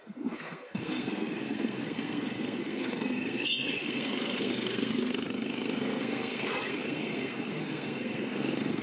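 Street traffic noise: motorcycle engines running and passing, with a steady hum of road noise that sets in suddenly about half a second in.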